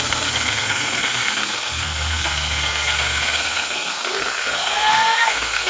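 Tolsen electric jigsaw running with no load, its blade stroking in the air, with the orbital action switched on. It is a loud, steady motor noise with a brief rise and fall in pitch about four and a half seconds in.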